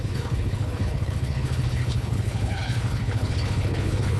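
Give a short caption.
Steady low rumble with rapid flutter from riding a folding bicycle along a village lane.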